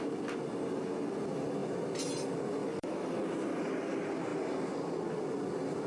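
A blacksmith's forge running with a loud, steady rushing noise while the work heats to welding heat, with one brief sharp sound about two seconds in.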